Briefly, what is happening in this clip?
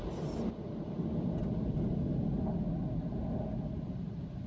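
Cloth mitter curtains of a tunnel car wash sweeping back and forth over the car's roof and glass, with water spray, heard muffled from inside the car.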